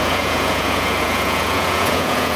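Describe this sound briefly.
Wheel loader diesel engines running steadily.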